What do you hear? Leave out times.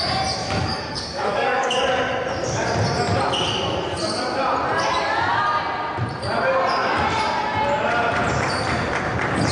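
Basketball game sounds in a large gym: a ball bouncing on the hardwood floor as players dribble, with players and spectators calling out and the sound echoing around the hall.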